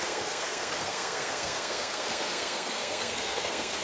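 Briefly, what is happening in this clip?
Small waterfall pouring into a rocky pool: a steady rush of falling water.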